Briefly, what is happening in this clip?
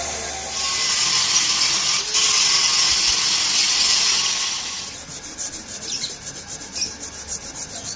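Octagonal wooden knife handle sanded by hand on a sheet of sandpaper laid flat.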